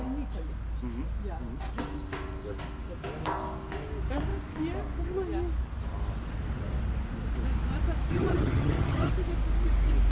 Trg Evrope/Piazza Transalpina - Random tourists conversation
Random tourists conversation with one leg in Slovenia and the other in Italy